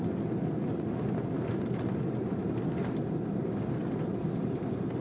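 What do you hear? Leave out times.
Airliner cabin noise during landing: steady jet noise.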